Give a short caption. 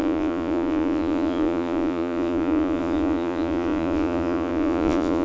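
Ninebot Max G30P electric scooter's hub motor whining at one steady pitch while cruising, over wind and tyre noise on the road.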